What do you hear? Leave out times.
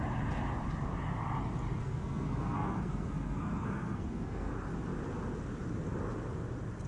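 Toyota Tundra pickup truck pulling away at low speed.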